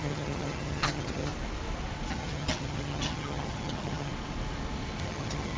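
Steady low background rumble and hiss of a shop interior, with a handful of light clicks and taps during the first few seconds.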